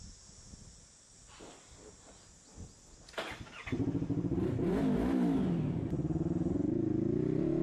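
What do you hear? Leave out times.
A motorcycle with a custom exhaust being ridden, its engine note rising and falling through gear changes.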